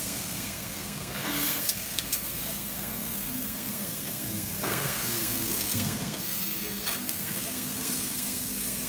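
Fiber laser cutting machine cutting steel plate: a steady hiss from the cutting head over a low machine hum, with a few sharp clicks about one and a half seconds in.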